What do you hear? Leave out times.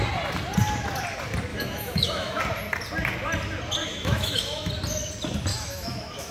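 Basketball bouncing and dribbling on a hardwood gym floor during play, the thuds echoing in a large hall, over indistinct voices of players and spectators.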